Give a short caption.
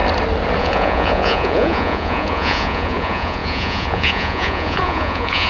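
Snow swishing and crunching as a dog plows and burrows through deep powder, with short bursts of hiss as she pushes through. A steady low wind rumble sits on the microphone underneath.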